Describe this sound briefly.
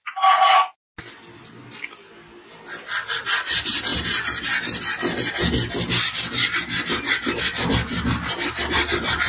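A hand file scraping back and forth in a run of quick strokes on the brass handle pieces of a butterfly knife.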